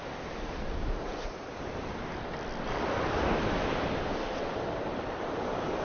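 Ocean surf breaking and washing up a sandy beach, swelling about halfway through, with wind rumbling on the microphone.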